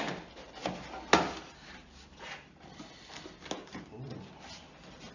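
Cardboard box being handled and opened: faint scuffing and rubbing of cardboard, with a few sharp knocks, the loudest about one and a half seconds in.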